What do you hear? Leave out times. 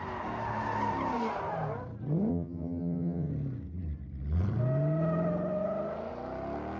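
A white Chrysler 300's engine revs up and falls back over and over while the tyres spin and skid through donuts on a loose, dusty surface.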